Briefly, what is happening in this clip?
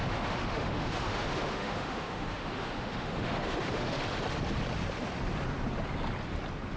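Small ocean surf waves breaking and washing up the beach.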